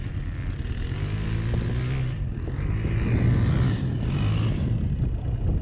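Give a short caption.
Quad bike (ATV) engine running steadily under load while being ridden across desert sand.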